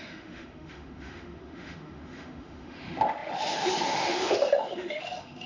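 Water running from a tap for about two seconds, starting sharply about two and a half seconds in.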